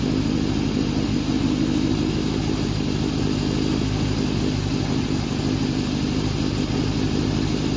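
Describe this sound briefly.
1929 Peugeot 190S's small four-cylinder engine running at a steady idle.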